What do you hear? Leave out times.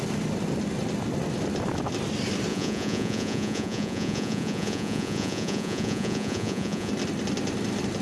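A motorcycle engine runs steadily while riding, with rushing wind noise on the microphone.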